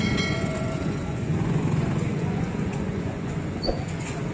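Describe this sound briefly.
Busy street traffic.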